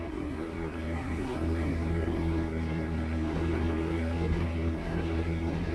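ATV engine running at a steady pitch as it is ridden.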